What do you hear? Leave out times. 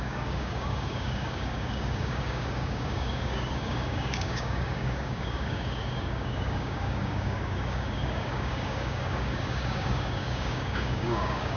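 Steady low rumble of fire engines running at the fire.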